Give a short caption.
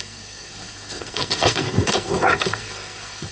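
Plastic overhead storage compartment lid in a Scania S-series truck cab being unlatched and swung open.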